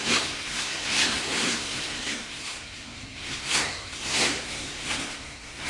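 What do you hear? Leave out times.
Green FrogTape painter's tape being peeled up off a plywood subfloor, a hissing rip that comes in repeated surges as each length pulls away.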